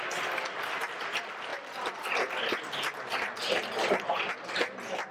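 Spectators applauding: many hands clapping irregularly.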